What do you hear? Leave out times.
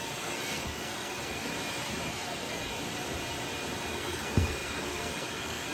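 Ridgid 10-gallon stainless-steel wet/dry shop vacuum with a 6 peak horsepower motor, running steadily as its wand is worked over carpeted stair treads.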